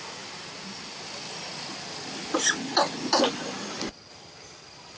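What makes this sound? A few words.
insects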